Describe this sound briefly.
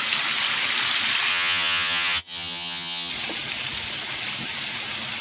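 Chicken fillets sizzling in hot oil in a grill pan.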